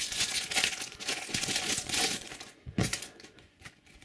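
Foil wrapper of a Topps Slam Attax Takeover booster pack crinkling and crackling as it is handled and torn open, for nearly three seconds. A couple of short sharp clicks follow about three seconds in.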